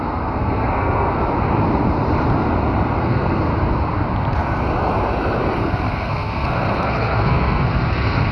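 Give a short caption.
Boeing 737-800's CFM56-7B turbofan engines on approach power as the jet descends toward the runway. The engine noise grows steadily louder as it comes close, with whining tones that sweep in pitch as it passes by.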